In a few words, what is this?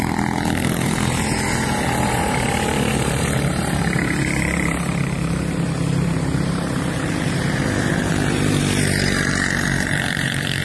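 vehicle engine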